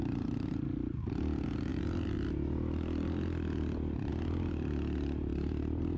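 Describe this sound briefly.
Kawasaki KLX dirt bike's single-cylinder four-stroke engine idling.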